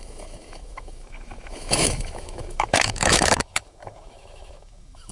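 Footsteps pushing through dry undergrowth, with twigs and brush crackling and snapping and the camera being jostled. A rush of brush noise comes about two seconds in, then a loud run of cracks and rustles a second later.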